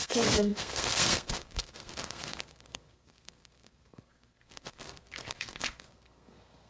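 Rustling and scraping of a handheld phone and toy gun being moved against bedding and plush toys. The noise is loudest in the first second and a half, with faint clicks after and a quieter burst of rustling about five to six seconds in.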